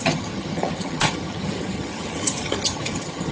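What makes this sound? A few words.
clicks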